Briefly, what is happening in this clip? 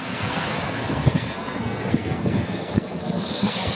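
A motor vehicle passing on a wet street.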